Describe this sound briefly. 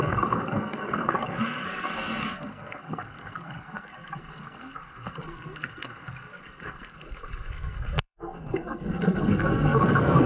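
Scuba breathing underwater through a regulator.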